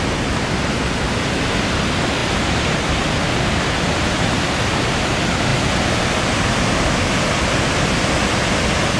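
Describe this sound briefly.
Steady, loud rush of a mountain river tumbling over rocks, white water spilling into a pool.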